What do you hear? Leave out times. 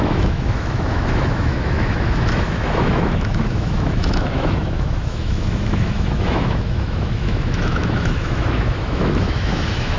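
Wind buffeting a GoPro action camera's microphone during a bicycle ride: a steady low rumble with scattered clicks and rattles throughout.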